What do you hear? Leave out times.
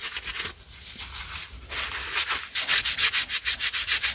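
A cloth rubbed quickly back and forth over the steel of a lathe's carriage, wiping off rust-dissolver gel.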